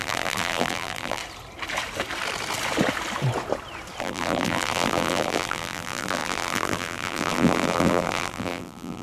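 African wild dogs splashing through a shallow muddy pool as they chase and tumble, in several bursts of sloshing water.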